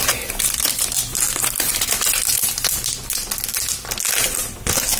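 Crinkling and tearing of a foil trading-card pack wrapper being handled, a dense run of quick, irregular crackles, loudest about four seconds in.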